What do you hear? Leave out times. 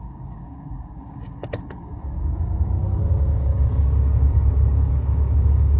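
GAZ-66 truck's engine being started and run, heard from inside the cab.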